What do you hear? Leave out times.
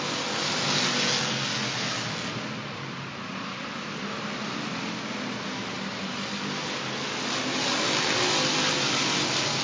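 A pack of Roadrunner-class race cars running at speed around a short asphalt oval.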